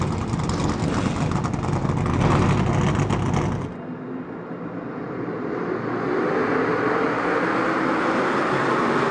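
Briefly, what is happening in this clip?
NASCAR Cup Chevrolet V8 stock-car engines.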